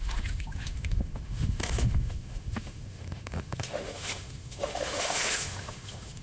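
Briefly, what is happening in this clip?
Water trickling and dripping as a wet fishing net is handled by hand over the side of a wooden boat in shallow water, with a few small knocks and light splashes.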